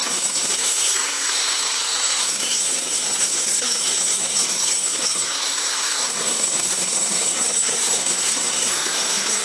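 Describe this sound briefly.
Corded electric demolition hammer running continuously, its chisel bit rapidly pounding into and breaking up a concrete floor, with a high motor whine over the hammering. The low thudding of the bit in the concrete briefly drops away a few times as the tool is shifted.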